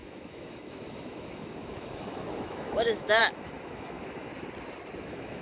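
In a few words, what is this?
ocean surf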